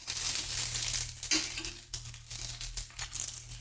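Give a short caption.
Folded corn tortilla tacos frying in shallow oil in a stainless steel skillet, crackling and sizzling as metal tongs shift them about while they crisp.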